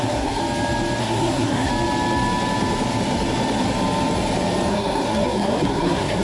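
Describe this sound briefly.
Helicopter engine and rotor running up on the ground, heard from inside the cabin.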